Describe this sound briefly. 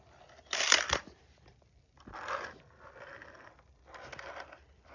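Hand rummaging through a plastic bin of diecast toy cars.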